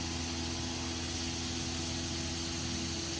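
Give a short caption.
CNC milling machine cutting a linen phenolic part with an end mill, its motors humming in several steady tones over a constant hiss.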